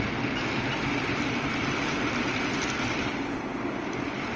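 HO-scale model train running along the track: the locomotive's small electric motor and the wheels rolling on the rails make a steady hum.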